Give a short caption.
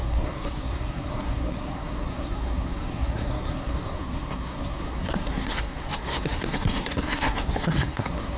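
Zipper on a mesh pop-up butterfly enclosure being drawn open, with rustling of the netting.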